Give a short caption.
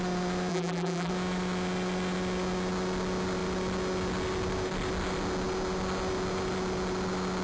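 Wing Dragon 4 RC plane's motor and propeller droning steadily in flight, with wind hiss.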